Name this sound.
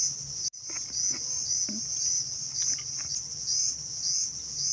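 insect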